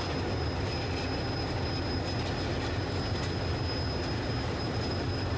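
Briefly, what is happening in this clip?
Passing diesel locomotive hauling passenger coaches, its engine giving a steady low drone.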